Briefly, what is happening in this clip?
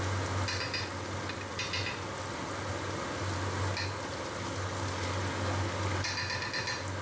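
Meat and vegetables frying and sizzling steadily in a non-stick wok, over a steady low hum.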